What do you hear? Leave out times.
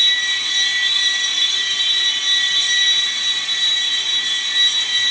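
Boring machine running, its long boring bar turning and cutting inside a large engine cylinder, with a steady high-pitched whine.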